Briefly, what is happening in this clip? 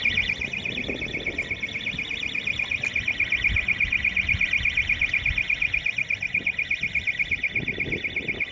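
An alarm sounding continuously as a high-pitched, rapidly pulsing tone that never stops, with low rumbling underneath.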